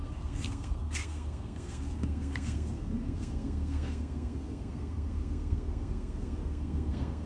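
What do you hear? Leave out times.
A steady low rumble.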